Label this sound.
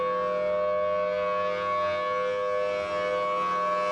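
warning siren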